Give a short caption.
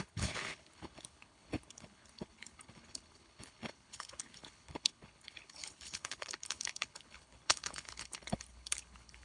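Crunching and crackling of ice-glazed twigs and icy crusted snow close to the microphone, coming in short irregular bursts.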